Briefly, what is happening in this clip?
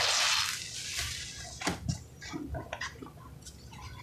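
Soapy sponges squeezed and hands pressing into thick pine-cleaner foam in a basin: wet squishing and crackling of suds.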